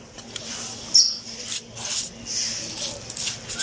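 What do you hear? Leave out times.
A knife slicing and a cow hide being pulled away from the carcass: irregular short scrapes, rips and clicks.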